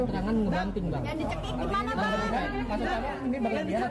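People talking, several voices at once.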